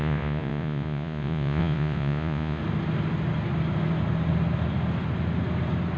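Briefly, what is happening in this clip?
Bus engine and road noise heard from inside the cabin: a steady low drone while the bus drives along a highway.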